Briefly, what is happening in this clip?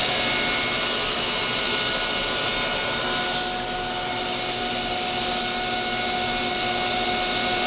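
Powermatic table saw and shop dust collector running.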